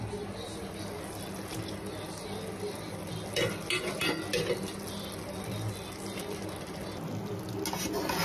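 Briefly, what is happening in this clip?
A utensil clinking and scraping against a metal cooking pot while masala is stirred and chicken is added.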